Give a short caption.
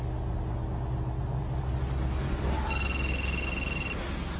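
Steady low machinery rumble.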